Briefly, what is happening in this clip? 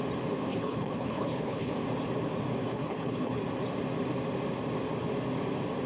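Garbage truck engine idling steadily with an even, unchanging drone.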